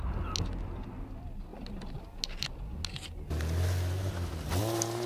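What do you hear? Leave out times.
BMW 325es inline-six engine held at high revs while the car drifts, its rear tyres squealing as they spin and slide on a locked differential.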